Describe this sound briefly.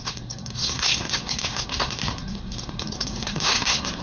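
Foil Yu-Gi-Oh Magic Ruler booster pack wrapper crinkling and tearing as it is handled and opened.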